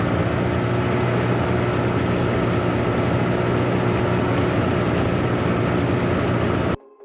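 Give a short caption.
Snowmobile engine running steadily while under way, over a dense rush of noise.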